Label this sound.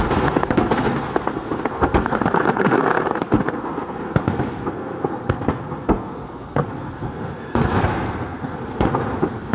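fireworks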